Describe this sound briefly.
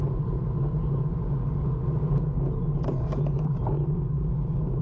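Wind rushing over a GoPro Hero5 Session's microphone on a moving road bicycle, mixed with tyre noise on asphalt: a loud, steady low rumble with a few faint clicks.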